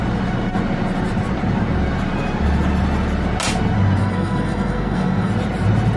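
Steady low hum and quiet room noise, with one sharp click a little past halfway as one coloured pencil is swapped for another.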